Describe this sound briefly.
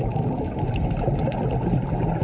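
Muffled underwater sound picked up through a camera housing on a scuba dive.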